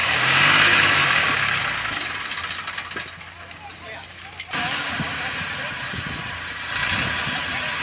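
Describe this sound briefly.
Massey Ferguson 7250 tractor's diesel engine running.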